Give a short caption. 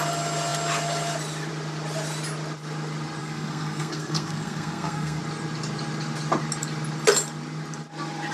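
Hand wrench and steel fittings clicking and clinking on a stripped Kubota diesel engine block during teardown, over a steady hum.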